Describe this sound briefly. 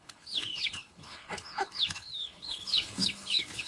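Chickens cheeping and clucking close by: a continuous stream of short, high, falling chirps, over the small clicks of chewing.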